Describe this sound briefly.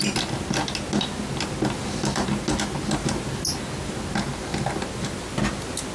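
Irregular light clicks and taps of a laptop's metal display hinge and screws being handled and fitted onto the chassis.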